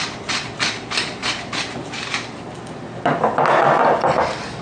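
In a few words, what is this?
pepper mill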